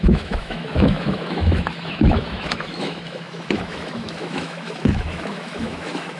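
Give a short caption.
Water slapping against the hull of a bass boat in irregular low thumps.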